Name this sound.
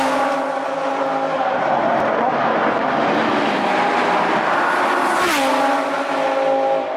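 race car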